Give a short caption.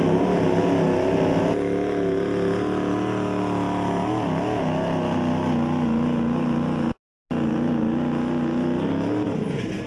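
Chevrolet Silverado's turbocharged Duramax diesel V8 pulling a weight-transfer sled at full throttle.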